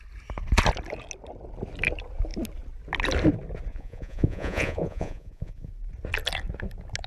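Swimming-pool water sloshing and gurgling around a waterproof camera at the surface, muffled while it dips under, with irregular splashes.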